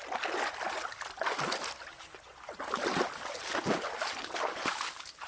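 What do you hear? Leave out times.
Water splashing and sloshing as hands grope through a shallow rocky stream, in irregular splashes over the trickle of running water.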